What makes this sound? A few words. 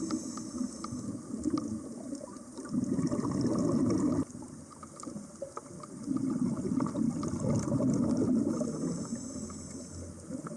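diver breathing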